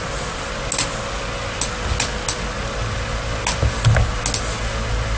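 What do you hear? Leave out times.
Computer keyboard keystrokes and mouse clicks. About a dozen separate sharp clicks are spread out with pauses between them.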